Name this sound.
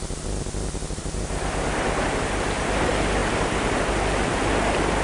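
stream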